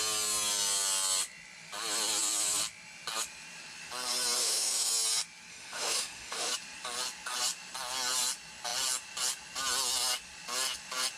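Foot-pedal-controlled rotary carving tool grinding into wood in bursts. There is a run of about two seconds, then two shorter runs, then many quick short pulses. The motor's whine rises and falls in pitch as the pedal is worked and the bit bites.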